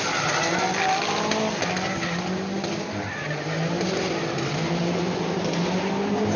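Race car engine revving up and down repeatedly while its tyres squeal and skid through a drift.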